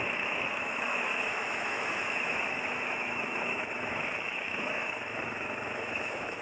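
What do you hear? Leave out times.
Quad bike (ATV) engine running steadily while the bike rides along a trail, heard as a rough, even noise.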